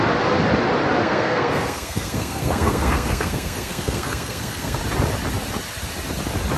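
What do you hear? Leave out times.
Hurricane wind and driving rain, a steady roar with wind buffeting the microphone.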